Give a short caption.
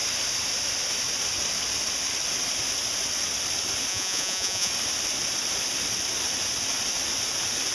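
Small waterfall pouring over rocks and splashing into a shallow pool: a steady rush of water with a strong high hiss.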